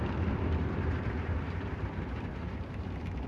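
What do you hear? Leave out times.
Cloth brushes of a MacNeil tunnel car wash scrubbing over the car amid water spray and machinery rumble, muffled by the car's cabin. The noise swells several times as the brushes pass over the body and windows.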